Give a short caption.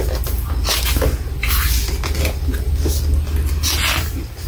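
Pages of a photobook being turned and smoothed down by hand: a few soft, brief paper swishes and rustles.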